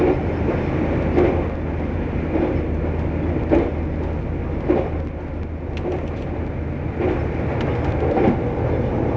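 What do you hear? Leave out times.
Diesel railcar (Bombardier Itino) running at speed, heard from the driver's cab.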